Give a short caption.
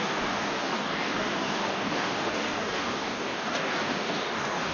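Surf and breaking waves rushing steadily, with wind buffeting the microphone. A center-console boat's outboard motor runs faintly underneath as the boat crosses the chop.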